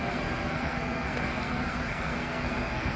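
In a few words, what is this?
forklift engine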